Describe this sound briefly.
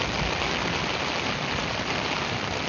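Heavy rain pouring onto flooded ground: a steady, dense hiss.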